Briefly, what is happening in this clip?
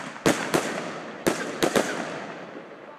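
Zena 'High Lighter' firework firing shot after shot. The shots come as sharp bangs, many in quick clusters, each trailing off in a fading tail, with short pauses between the groups.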